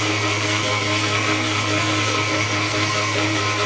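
Electric stand mixer motor running steadily at constant speed, beating pancake batter in a steel bowl.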